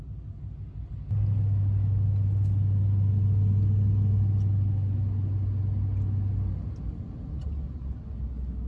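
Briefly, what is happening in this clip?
Low rumble of a truck driving, heard from inside the cab.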